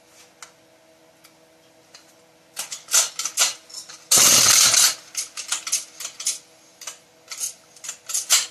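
A hard-starting chainsaw being handled for a start: scattered clicks and short rattles, with one pull of the starter cord about four seconds in, and the engine does not fire.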